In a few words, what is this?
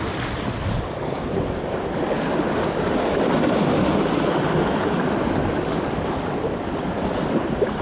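ocean waves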